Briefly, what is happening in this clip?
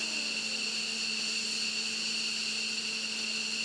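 Steady high-pitched whine of jet turbine machinery on an aircraft flight line.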